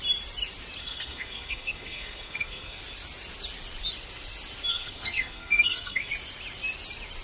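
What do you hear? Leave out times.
A flock of plum-headed parakeets chirping: many short, high calls, overlapping and irregular, over a low steady rumble.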